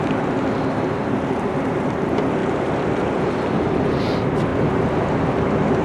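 Engine and machinery of the research ship R/V Paamiut running with a steady hum, mixed with wind on the microphone and the wash of sea water.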